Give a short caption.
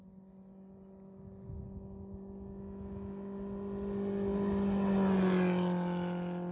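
A rally off-road buggy's engine held at steady high revs as it comes down a gravel stage.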